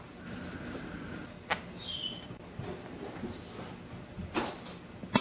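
Bird leg-band cutters working on a lineolated parakeet's leg band: a small click, then a short, high, falling chirp from the parakeet, and near the end a sharp snap as the cutter cuts through the band.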